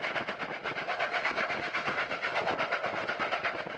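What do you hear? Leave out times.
Union Pacific 844, a 4-8-4 steam locomotive, running past at speed with fast, rhythmic exhaust beats and the clatter of the train.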